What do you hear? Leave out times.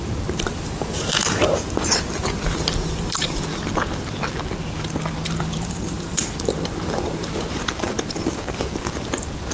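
Close-miked mouth sounds of a person biting into and chewing fresh strawberries.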